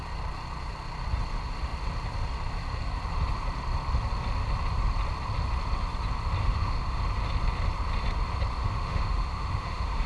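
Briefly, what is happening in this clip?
Motorcycle riding along, its engine running steadily under a heavy low rumble of wind on the microphone.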